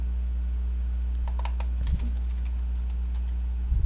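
Typing on a computer keyboard: a run of light key clicks beginning about one and a half seconds in, over a low steady hum.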